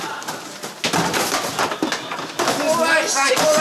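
Several knocks and thumps of cardboard shoe boxes dropping from high shelves onto a man and the floor, irregularly spaced over a couple of seconds, with a man's voice over the last second.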